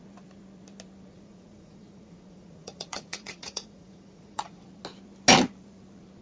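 A metal fork clicking and scraping against a plastic bowl in a quick run of taps as the egg mixture is scraped out, then one louder, short knock about five seconds in as the bowl and fork are set down on the counter. A faint steady hum sits underneath.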